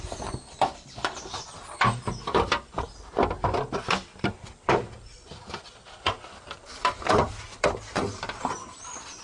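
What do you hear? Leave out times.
A thin metal sheet being bent and pressed by gloved hands around a wooden post: scattered crinkling, rattling and sharp taps.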